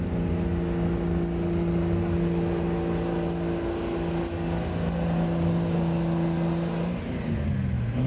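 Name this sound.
diesel truck engine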